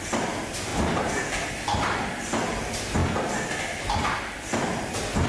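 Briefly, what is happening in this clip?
SP-U10 automatic suppository forming, filling and sealing machine running through its cycle.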